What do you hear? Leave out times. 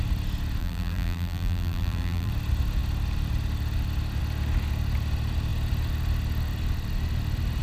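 1972 Triumph Tiger's parallel-twin engine running steadily.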